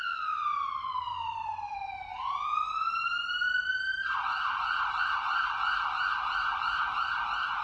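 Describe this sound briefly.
Ambulance siren.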